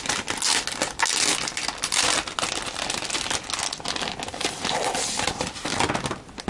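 Clear plastic packaging crinkling and rustling as it is handled, with a few sharp crackles in the first two seconds and softer rustling after.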